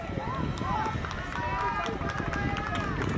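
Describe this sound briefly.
Shouts and calls of football players and coaches across an open pitch during play, many short rising and falling voices overlapping, with scattered short knocks of feet and ball.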